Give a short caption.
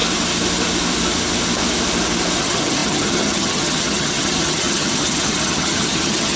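Soft, steady sizzle of celery, carrots and leek sweating in butter in a skillet over medium-low heat, over a low steady hum.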